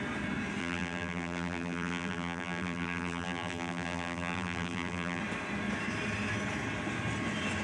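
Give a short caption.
Empty BNSF intermodal cars rolling past at a level crossing, a steady loud noise of steel wheels on the rails as the train picks up speed after a stop.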